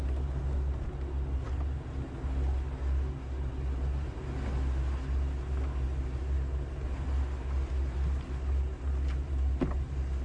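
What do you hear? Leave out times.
Motorboat engine running steadily at slow, no-wake cruising speed: a deep, even drone that holds without change.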